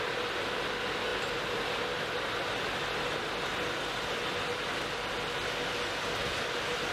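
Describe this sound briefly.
Car wash dryer's large blowers running, blasting air down over a car through a gantry with two round nozzles: a loud, steady rush of air with a constant hum.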